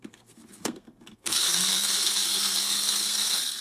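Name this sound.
blender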